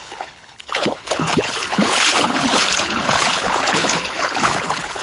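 Shallow river water splashing and sloshing with wading steps, starting about half a second in as a close, busy run of splashes.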